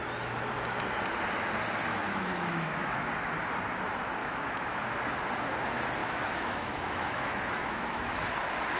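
Steady city road traffic: cars driving past with a continuous rush of engine and tyre noise.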